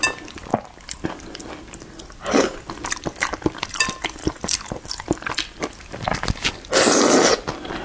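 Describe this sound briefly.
Close-miked eating of wide flat noodles in sauce.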